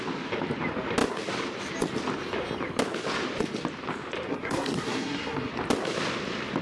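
Royal Fireworks 'Paradise of Beauty' consumer firework cake firing. Sharp shots and bursts come about once a second at irregular spacing, with crackling in between.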